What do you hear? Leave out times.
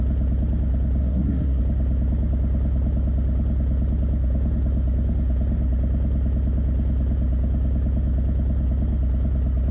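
Harley-Davidson Milwaukee-Eight 117 V-twin idling steadily through Khrome Werks 4.5-inch HP-Plus slip-on mufflers, about a minute after a cold start, with a deep, even exhaust note.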